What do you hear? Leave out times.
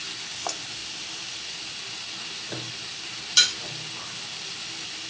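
Steady sizzling hiss from the pot of milkfish and vinegar heating on the stove.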